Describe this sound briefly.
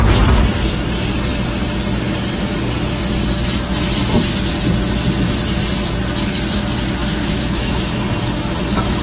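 Kitchen tap running steadily as water is drawn to fill the pot of peanuts.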